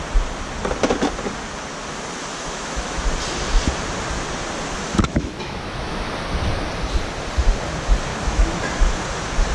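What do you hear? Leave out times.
Heavy typhoon rain falling steadily, a constant rushing hiss, with scattered low thumps.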